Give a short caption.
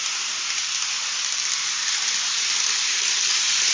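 N-gauge model trains rolling along plastic elevated track, a steady hissing rattle of wheels on rail.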